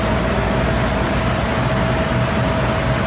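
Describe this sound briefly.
Steady background noise of a large church interior, with a faint constant hum.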